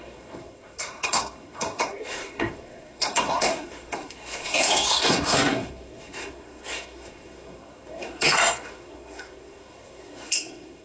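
Metal clanks and rattles from a metal-cutting saw's vice and swinging arm being handled, with no motor running: a run of knocks, a longer clatter about four and a half seconds in, and two sharp clanks later with a brief metallic ring.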